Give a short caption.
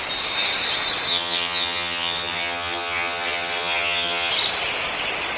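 Small birds chirping in quick runs of short high notes over a soft steady hiss, used as nature background sound.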